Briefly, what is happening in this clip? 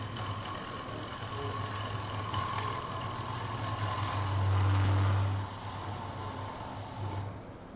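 Wood lathe running while a turning gouge cuts the outside of a spinning wooden vase blank: a rough cutting noise of shavings peeling off, over a steady low hum.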